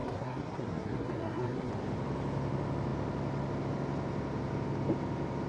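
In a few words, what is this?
vehicle interior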